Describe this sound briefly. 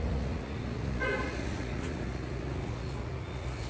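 Road traffic.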